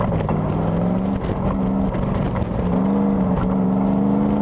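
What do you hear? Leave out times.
A Factory Five Racing Cobra replica's V8 engine, heard from the open cockpit.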